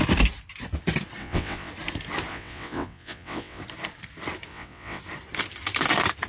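Cardboard box being opened by hand: a thump at the start, a utility knife scraping along the packing tape, then fingers scraping and prying at the cardboard flaps, with a louder burst of tape tearing and cardboard rasping near the end.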